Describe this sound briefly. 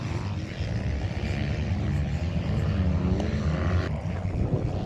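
Dirt bike engines on a motocross track, revving up and down as the bikes accelerate, shift and back off through the corners, with the pitch rising and falling over and over.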